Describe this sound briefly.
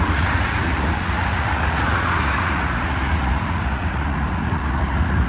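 Steady road traffic noise with a low rumble, cars and buses running along a city bridge roadway.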